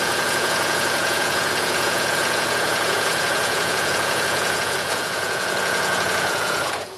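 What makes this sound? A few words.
sewing machine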